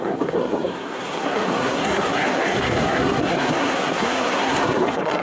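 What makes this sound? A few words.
chainsaw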